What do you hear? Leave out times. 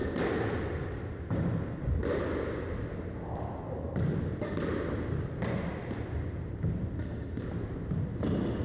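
Squash rally.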